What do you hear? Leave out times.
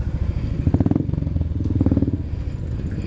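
Royal Enfield Bullet motorcycle's single-cylinder engine running with an even thumping beat that rises and falls in loudness.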